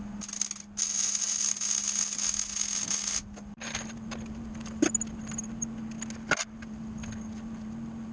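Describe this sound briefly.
Arc welding on a steel unistrut frame.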